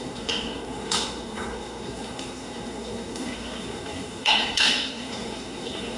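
Utensil and anchovy fillets going into a skillet of garlic and oil: a few light taps, then two sharp clinks of metal on the pan about four seconds in, over a steady low hum.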